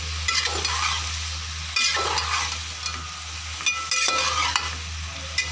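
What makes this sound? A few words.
frying food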